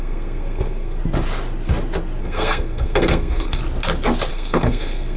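Shrink-wrap plastic being torn and peeled off a sealed trading card box, crinkling in short bursts, with the cardboard box knocking against the table and one sharper knock about four seconds in.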